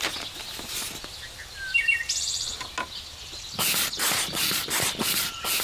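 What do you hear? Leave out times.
Birds chirping over light handling rustles.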